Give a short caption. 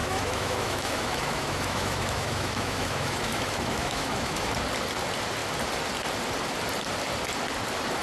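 Steady hiss of falling rain, with scattered light taps of drops.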